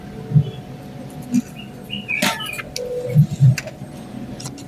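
Felt-tip marker squeaking in short strokes as it is drawn along a plastic French curve on paper, with soft knocks of the ruler and one sharp click about two and a half seconds in.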